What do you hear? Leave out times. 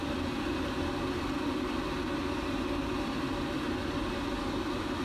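Steady rushing noise of a pan of water and chicken pieces at a rolling boil on the stove, with a few faint clicks of the metal spoon skimming off the scum.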